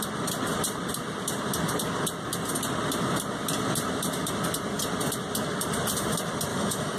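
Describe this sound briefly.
Diesel freight locomotive's engine running steadily as the train rolls slowly past, heard from right alongside, with a quick, irregular ticking through it.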